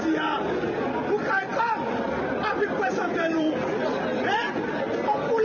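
Speech: a man speaking loudly to a crowd, with other voices chattering over and around him.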